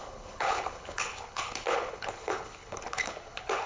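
Handling noise from a Shark Vertex upright vacuum and its power cord: about seven sharp plastic clicks and knocks at uneven intervals.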